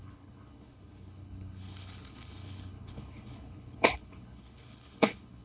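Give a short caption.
Slime being poked, pressed and squeezed by hand, giving irregular sharp clicks and pops over a faint steady low hum.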